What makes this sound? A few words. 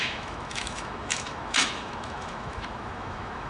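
hammer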